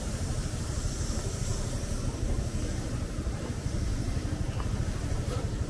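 City street ambience: a steady low rumble of road traffic, with a brief rise in hiss about a second in.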